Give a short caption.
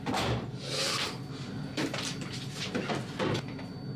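Knocks and clicks of an LG front-loading washing machine being loaded.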